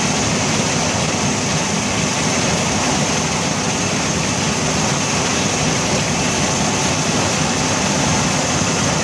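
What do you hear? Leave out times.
Combine harvester with a draper header cutting grain sorghum: a loud, steady mechanical din of engine, reel, cutter bar and feed auger, with a steady high whine over it.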